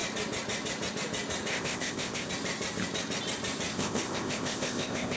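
An engine running steadily with a fast, even beat, with one short knock about three seconds in.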